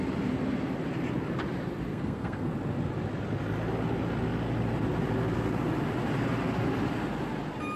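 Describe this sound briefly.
Cat 432F backhoe loader's diesel engine running under load as it manoeuvres, its pitch rising and falling as it works.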